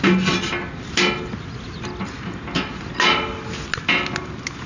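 Split firewood logs being set down one by one onto the grate of a steel fire stand: about five hollow wooden knocks, each with a brief ring.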